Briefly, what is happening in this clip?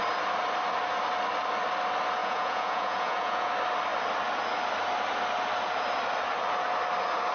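Ecovacs Deebot T9+ auto-empty station's suction motor emptying the robot's dustbin into the station's dust bag.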